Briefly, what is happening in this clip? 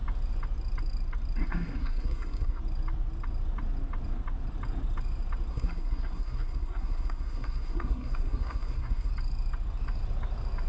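Truck engine running at low speed, heard from inside the cab.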